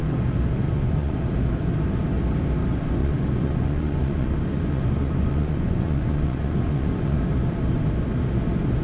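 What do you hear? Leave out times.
Steady flight-deck noise of a Boeing 787-9 in descent: a constant rush of air with a low hum underneath, even in level throughout.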